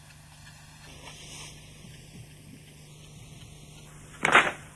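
Knuckles cracking: one short, loud crack about four and a half seconds in, over a faint steady hum.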